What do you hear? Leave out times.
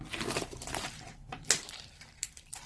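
Hands squeezing, stretching and folding a thick blue slime, giving an irregular stream of sticky clicks, pops and crackles.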